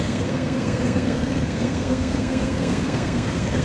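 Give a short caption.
Tank cars, flatcars and boxcars of a CSX manifest freight train rolling past, a steady rumble of steel wheels on the rails.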